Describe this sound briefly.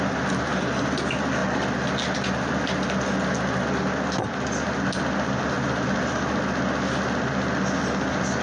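A steady droning hum with an even hiss, like a running machine.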